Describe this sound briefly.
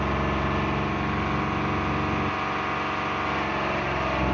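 Motor boat's engine running steadily, heard from on board.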